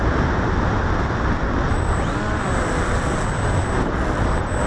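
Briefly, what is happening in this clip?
Wind rush and the motor and propeller of a 900 mm popwing FPV flying wing, heard from its onboard camera microphone in flight, with a faint whine rising and falling as the throttle changes.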